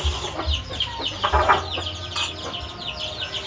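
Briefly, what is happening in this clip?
Farmyard chickens clucking, over a steady run of rapid high-pitched chirping.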